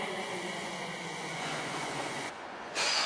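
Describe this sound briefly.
Tsukuba Express TX2000 electric train running away along the track: its motor whine and running noise slowly fall in pitch.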